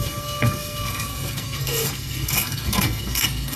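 Cooking utensils clinking: a wire strainer ladle knocking and scraping against a bowl and pot as boiled genjer leaves are tipped out, with a few sharp clinks near the end.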